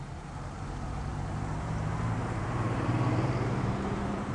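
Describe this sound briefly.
A motor vehicle passing by.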